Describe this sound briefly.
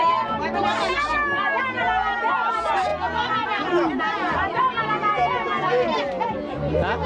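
A group of people talking over one another: lively, overlapping chatter of several voices, with no pause.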